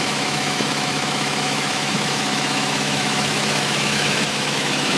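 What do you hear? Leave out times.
Small green auxiliary gasoline engine of a 1960 Ford Mister Softee ice cream step van started at its switch: a few clicks and a brief spell of cranking.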